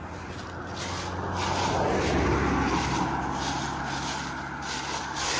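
A car passing on an asphalt road: tyre noise and engine hum swell to a peak about two seconds in, then fade as it drives away.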